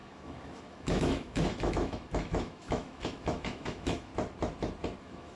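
Hand banging repeatedly on an LG dishwasher, a run of about fifteen sharp knocks over some four seconds that come a little faster and grow fainter toward the end. The banging is done to free a stuck float behind the AE code, which the owner thinks the banging reset.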